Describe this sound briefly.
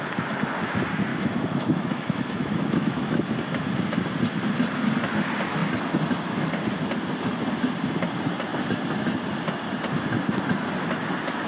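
MBTA Green Line light rail train running past on the track.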